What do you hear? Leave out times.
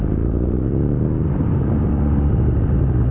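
BMW R nineT Scrambler's air/oil-cooled boxer twin running steadily under way, a low rumble with the road and wind noise of riding.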